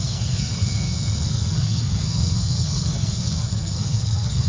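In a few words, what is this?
insects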